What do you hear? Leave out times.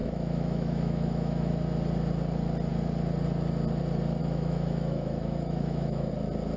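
Barreto tracked stump grinder's V-twin gasoline engine running steadily at high speed while its cutter wheel grinds into a tree stump.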